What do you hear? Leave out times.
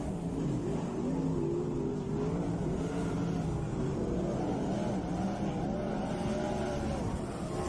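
Several 360 sprint cars' V8 engines racing on a dirt oval, their engine notes rising and falling as the cars come around the track.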